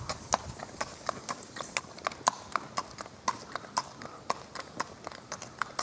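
A horse's hooves clip-clopping on an asphalt driveway as it is ridden at a steady gait, about four sharp hoofbeats a second.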